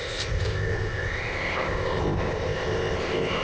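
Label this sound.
utility vehicle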